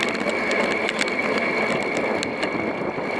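Road bicycle riding along at about 12 mph: steady wind and tyre noise on the camera microphone, with scattered small clicks and rattles from the bike.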